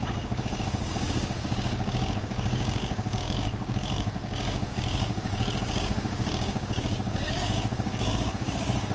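Mitsubishi L200 pickup's engine running steadily at low revs as the truck climbs slowly onto a log seesaw obstacle. A fainter, higher-pitched pulse repeats about two to three times a second over the engine.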